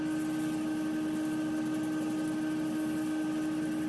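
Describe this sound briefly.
A steady machine hum: one strong low-pitched tone with several fainter higher tones over a noisy floor, unchanging in level.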